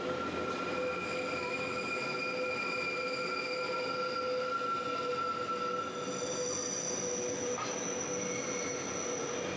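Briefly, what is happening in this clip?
A container freight train's wagons rolling steadily past at close range, their wheels squealing in several sustained high tones that come and go over the continuous rumble.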